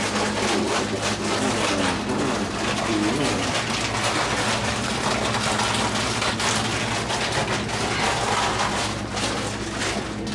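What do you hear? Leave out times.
Kitchen counter work: scattered clinks and knocks of dishes and utensils, over a steady low hum.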